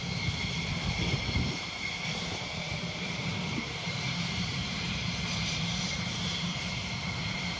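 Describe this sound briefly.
US Air Force Thunderbirds F-16 Fighting Falcon jets flying overhead.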